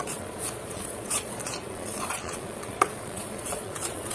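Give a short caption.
Metal spoon stirring and mashing thick wet red clay paste in a stainless steel bowl, scraping and clicking against the bowl in quick, irregular strokes.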